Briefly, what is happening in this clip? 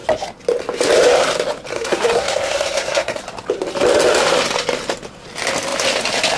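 Ice cubes scooped from an ice bin and dropped into plastic cups, a clattering rush with each scoop, several scoops in a row with sharp clicks and knocks between them.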